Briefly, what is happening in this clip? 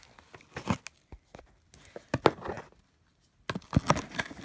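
Cardboard shipping box being handled and opened.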